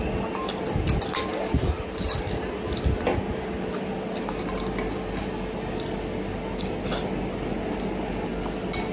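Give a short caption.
Metal spoon and fork clinking and scraping against a glass bowl of rice noodle soup, with soft sounds of eating.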